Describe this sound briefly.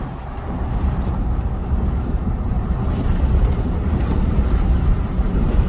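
Steady road and engine noise inside the cab of a moving pickup truck.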